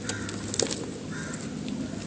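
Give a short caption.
Packaging being handled: crisp crackles and clicks of paper and a plastic-wrapped box, scattered irregularly, over a steady low outdoor rumble.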